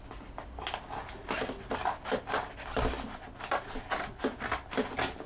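Scissors cutting through a brown paper mailer: a run of short snips, about three a second, starting about half a second in.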